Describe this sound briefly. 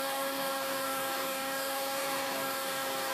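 Small egg incubator's fan motor running with a steady electric hum made of several held tones, with a few faint clicks scattered through it.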